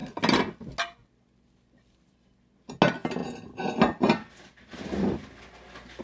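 Dinner plates clinking and clattering against each other as they are set down and handled: a quick run of knocks, a pause of about two seconds, then a longer run of clatter.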